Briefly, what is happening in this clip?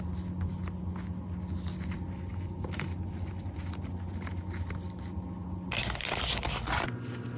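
Paper and plastic sticker packaging handled and opened by hand.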